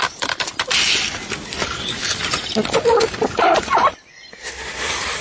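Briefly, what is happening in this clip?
Domestic hens clucking as they peck and scratch at scattered feed.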